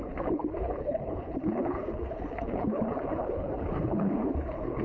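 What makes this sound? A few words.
underwater water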